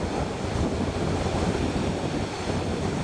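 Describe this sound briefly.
Jet engines of a Virgin Atlantic widebody twin-jet airliner running as it taxis and turns on the runway.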